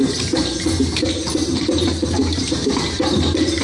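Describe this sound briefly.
A group playing hand percussion all at once: many scattered, irregular light taps on drums and sticks over a steady, rain-like hiss of shakers.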